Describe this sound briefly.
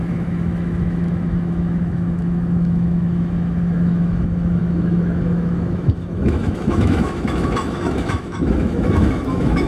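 SEPTA Kawasaki light-rail trolleys rolling on street track.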